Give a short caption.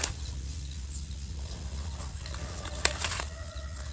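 Outdoor ambience with a steady low rumble and a few sharp clicks.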